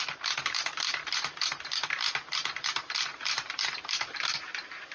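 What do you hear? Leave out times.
Screwdriver work on a toy RC car's plastic wheels and chassis.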